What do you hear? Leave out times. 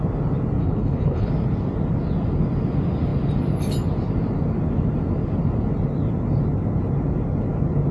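Heavy diesel engine idling steadily, a low even rumble, with a few faint short ticks over it.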